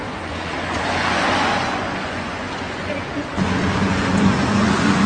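Background road-traffic noise: a steady hiss over a low hum, swelling and fading about a second in, with a deeper hum coming in about three seconds in.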